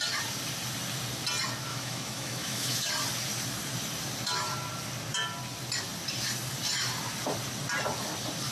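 Chicken pieces sizzling steadily in hot ghee in a karahi, while a metal spatula stirs them, scraping and clinking against the pan about once a second. The chicken is being bhuna-fried in ghee.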